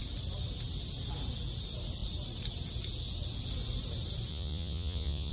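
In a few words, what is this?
insects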